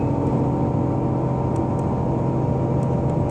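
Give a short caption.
Cabin sound of a 2010 Gillig BRT transit bus under way: engine and drivetrain running with a steady whine over road noise.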